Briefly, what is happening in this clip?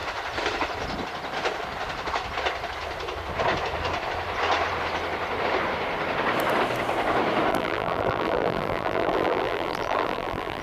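A KiHa 189 series six-car diesel multiple unit passes close by: diesel engines running and wheels clacking over rail joints.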